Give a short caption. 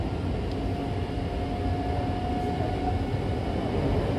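Hankyu Takarazuka Line train running, heard from inside the car at the doors.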